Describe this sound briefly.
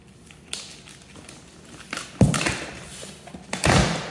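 Large cardboard box being opened by hand: packing tape ripped off and the cardboard flaps pulled open, with thumps of cardboard.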